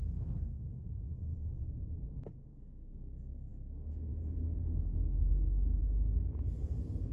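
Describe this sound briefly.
Low, steady rumble of a car's engine and tyres heard from inside the moving car.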